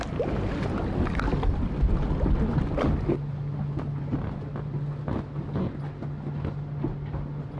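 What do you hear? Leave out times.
Wind and rain around a moored sailboat, with many scattered taps and knocks.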